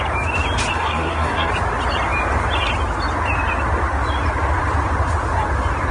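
Outdoor field ambience: a steady low wind rumble on the microphone, with many short, faint high chirps from small animals in the distance throughout.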